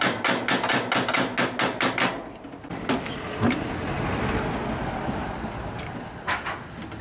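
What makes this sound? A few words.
hammer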